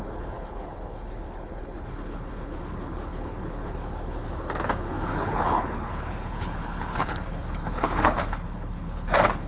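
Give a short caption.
A motor vehicle engine idling with a steady low hum.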